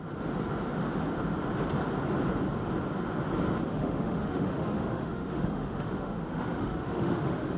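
Storm-force wind buffeting the microphone: a loud, steady, deep rush of wind noise that comes in abruptly at the start and holds level.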